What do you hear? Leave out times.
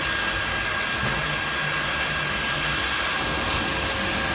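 Electric pedicure machine's handpiece running steadily, a plastic-based sanding cap buffing the hard skin of a heel.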